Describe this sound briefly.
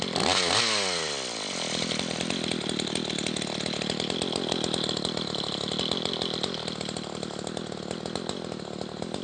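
Gasoline chainsaw running.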